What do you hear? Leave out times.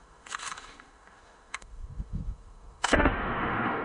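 ZWQ S100 spring-powered Nerf sniper blaster firing a dart.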